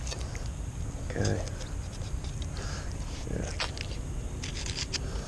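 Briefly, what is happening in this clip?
A fillet knife being worked along the backbone of a fluke (summer flounder).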